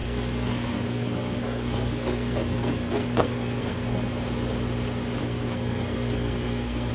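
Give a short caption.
Steady low electrical hum, with faint scraping and a few small clicks from a knife working the skin of a mule deer cape.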